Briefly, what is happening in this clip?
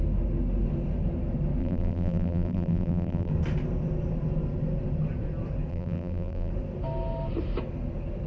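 Railroad scanner radio with the squelch open.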